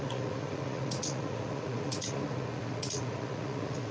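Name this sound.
computer mouse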